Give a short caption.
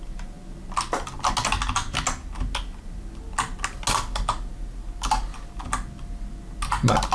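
Typing on a computer keyboard: keys clicking in several short bursts with brief pauses between.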